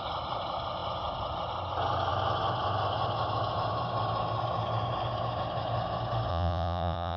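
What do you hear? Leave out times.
Broadway Limited Paragon 3 AC6000 model locomotive's onboard sound system playing GE diesel engine sounds: a steady engine drone with a whine, changing in steps several times.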